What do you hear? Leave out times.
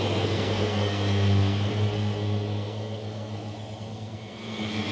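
Miele S7 upright vacuum cleaner running steadily as it is pushed over carpet, its motor and brushroll picking up fluff and debris.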